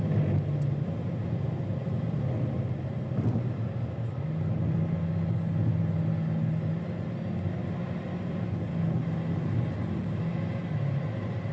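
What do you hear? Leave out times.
Car driving, heard from inside the cabin: a steady drone of engine and tyre noise.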